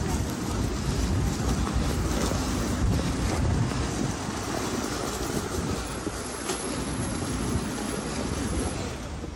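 Wind buffeting an outdoor microphone: an uneven low rumble with hiss that goes on throughout.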